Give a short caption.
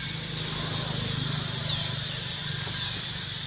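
Outdoor ambience of a forest.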